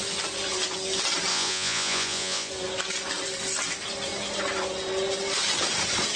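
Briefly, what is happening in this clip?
Upright vacuum cleaner running on carpet.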